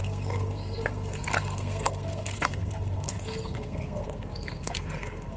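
Small fish being picked from a cast net in shallow water: irregular wet taps, flicks and little splashes as they flap and are dropped into a plastic basket. A faint high chirp recurs now and then.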